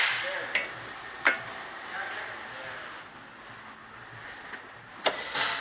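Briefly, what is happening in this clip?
A power ratchet running in four bursts.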